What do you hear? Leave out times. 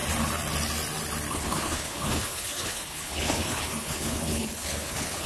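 High-pressure washer running, its motor and pump humming steadily under the hiss of the water jet spraying onto the car's body.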